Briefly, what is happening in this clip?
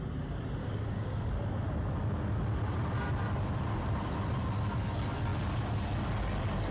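Loud car engine noise.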